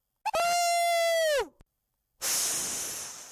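A looped vocal "woo" sample, held high and steady, then dropping in pitch at its end, heard twice in a row. About two seconds in, a sudden loud hissing burst of noise begins and fades away.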